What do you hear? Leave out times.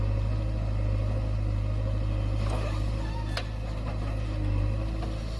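Diesel engine of a JCB 3DX backhoe loader running steadily under load as the backhoe digs earth and tips it into a truck bed.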